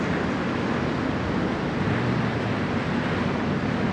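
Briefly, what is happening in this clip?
Steady rushing noise of wind and waves, with a faint low hum underneath.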